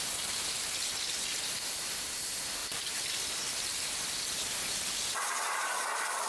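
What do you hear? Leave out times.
CNC plasma torch cutting 3 mm mild steel plate at 35 amps: a steady hiss of the plasma arc and air.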